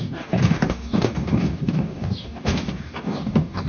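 Boxing footwork and gloves during sparring: irregular thuds of feet on hollow wooden decking, several a second, mixed with the slaps of gloved punches.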